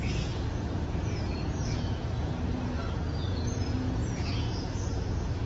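Small birds chirping several times, short quick calls, over a steady low rumble.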